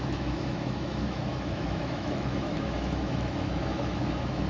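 Steady low rumble and hiss from the stovetop while thickening milk simmers in a pan being stirred with a spatula, with a faint scrape or click near the end.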